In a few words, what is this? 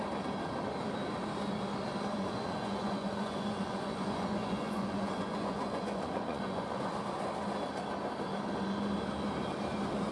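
train horn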